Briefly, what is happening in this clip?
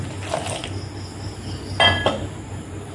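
Scattered clinks and knocks of a hand against a metal mixing bowl as flour is mixed into dough.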